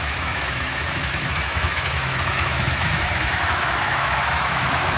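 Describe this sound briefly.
Model railway locomotive running along the track.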